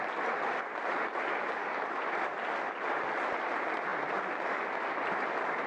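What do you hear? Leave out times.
A roomful of people applauding, dense and steady clapping with no break.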